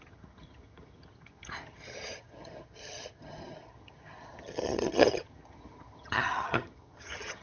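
A person slurping thin buckwheat-flour soup (Thakali alungkhu) from a spoon, with sharp intakes of breath. There are several short slurps, the loudest about four and a half seconds in.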